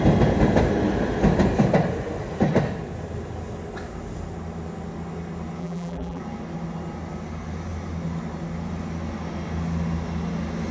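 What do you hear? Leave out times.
South West Trains electric multiple unit passing close over the level crossing.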